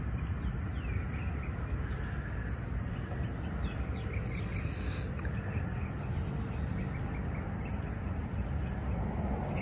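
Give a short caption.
Dawn ambience: a steady high drone of insects.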